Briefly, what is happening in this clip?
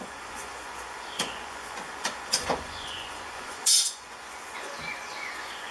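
Metal parts of a microwave magnetron clinking and clanking as they are pulled apart by hand and set down on a workbench. About twenty sharp, irregular knocks.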